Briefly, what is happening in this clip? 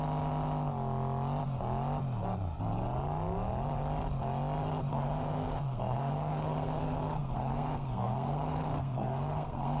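Turbocharged 283 small-block Chevy V8 revving hard in a burnout, heard from inside the cabin.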